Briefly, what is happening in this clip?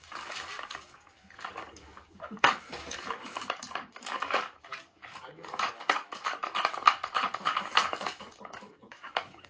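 Plastic dog treat puzzle being worked by a small dog: rapid clattering and rattling of the plastic layers and treats, in two long spells with a quieter gap between.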